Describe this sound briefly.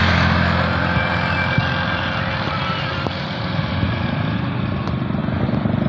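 Road traffic heard from a moving vehicle: a steady engine hum that drifts up and down in pitch, over road and wind noise, with motorcycles passing close by.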